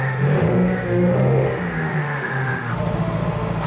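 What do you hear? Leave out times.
Subaru WRX's turbocharged flat-four engine running at low speed as the car reverses into a garage, its exhaust note rising and falling.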